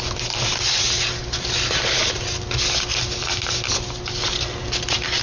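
Sheets of paper and a piece of fabric rustling and sliding under hands, with irregular small crackles and taps throughout, over a faint steady hum.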